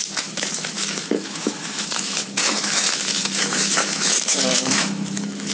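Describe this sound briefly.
Plastic bubble wrap crinkling and rustling in irregular crackles as it is handled and pulled off a boxed phone.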